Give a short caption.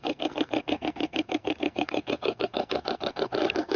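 Spirit box sweeping through radio stations.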